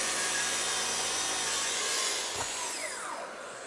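Festool TSC 55 cordless plunge track saw cutting through a plywood board along its guide rail, with a dust extractor running on the hose. About two seconds in the saw is released and the blade spins down, its whine falling in pitch as it fades.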